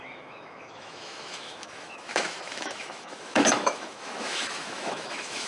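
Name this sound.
door knock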